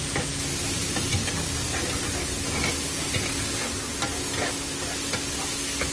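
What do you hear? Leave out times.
Food frying and sizzling on a hot pan while it is stirred, with repeated scrapes and clinks of a utensil against the metal.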